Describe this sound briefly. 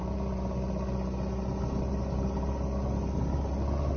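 Off-road vehicle's engine running steadily under way on a rough dirt track, a constant low drone.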